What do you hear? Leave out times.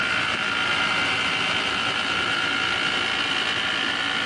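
Procut-250 rotary label cutter running steadily: a continuous machine hum with a high, steady whine.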